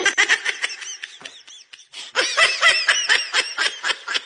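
High-pitched, rapid giggling, about five short laughs a second, with a brief pause about two seconds in before the giggling picks up again louder.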